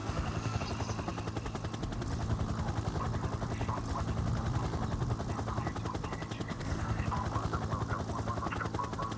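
Helicopter rotor chopping steadily in a rapid even beat over a low hum, with short faint tones coming in over it in the second half.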